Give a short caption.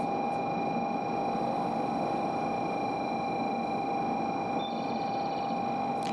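A 500 series Shinkansen rolling slowly into a station platform, under a steady high-pitched hum that holds one pitch throughout.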